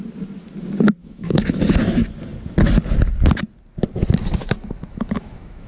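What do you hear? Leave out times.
Close handling noise: fleece sleeve and clothing rustling, with a few sharp knocks, as a cat teaser wand is waved about.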